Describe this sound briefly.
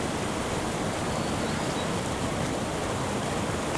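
Mountain stream rushing steadily over rocks, a constant even roar of water.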